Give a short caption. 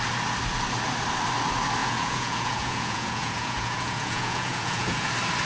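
Marx 595 toy steam locomotive and its short train of 6-inch cars running on three-rail tubular metal track: a continuous clattering rattle of wheels over the rails with a steady motor hum, swelling and fading as the train passes close and moves away.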